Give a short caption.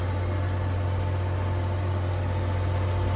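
First-generation Case IH Steiger 9380 Quad Trac tractor's diesel engine running steadily as the tractor drives, heard from inside the cab as an even low drone.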